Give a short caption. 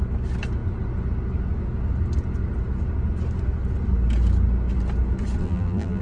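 Steady low hum of a car idling, heard inside the cabin, with scattered sharp clicks and crinkles of a wooden fork against an aluminium foil food tray.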